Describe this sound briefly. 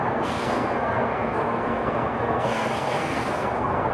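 A Shinkansen bullet train running past on the adjacent track.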